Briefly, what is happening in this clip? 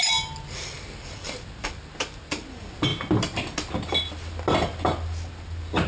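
Light metal clinks and knocks from a GY6 scooter engine being taken apart by hand: the cylinder sliding off its studs and the timing chain rattling.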